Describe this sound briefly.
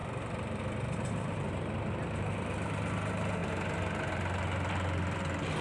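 Sonalika tractor's diesel engine running at low revs as it pulls a loaded trailer slowly past, growing gradually louder as it comes close.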